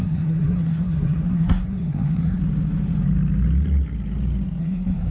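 Mercedes-Benz SLS AMG's 6.2-litre V8 idling with a deep, steady burble, swelling briefly past the middle as the car moves off. A single sharp knock comes about two seconds in.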